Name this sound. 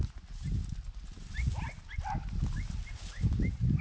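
dog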